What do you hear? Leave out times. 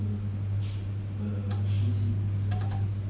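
Panasonic inverter microwave oven running with a steady low hum.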